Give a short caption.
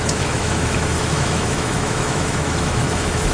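Soy-braised beef (jangjorim) simmering in a frying pan as its sauce reduces, a steady sizzling hiss.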